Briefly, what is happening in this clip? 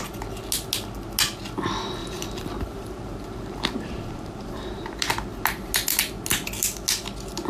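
Cooked lobster shell cracking and snapping as it is broken open by hand.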